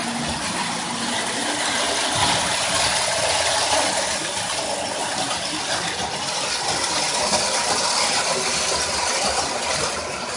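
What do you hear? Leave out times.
Marx William Crooks O-gauge toy train running on three-rail tinplate track: a steady mechanical whir and rattle of the locomotive's motor and gearing and the wheels on the track.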